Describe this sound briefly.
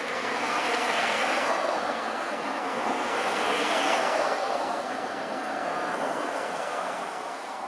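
Road traffic.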